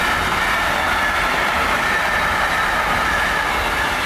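Container freight train's wagons rolling past on the rails, a loud steady rumble with a faint thin ringing from the wheels. It begins to fade near the end as the last wagons pull away.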